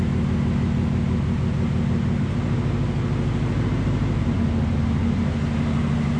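A vehicle engine running at a steady speed: an even, continuous low hum whose pitch shifts slightly about two and a half seconds in.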